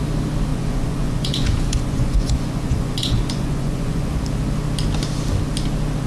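Irregular clicking of a computer keyboard and mouse, over a steady low hum.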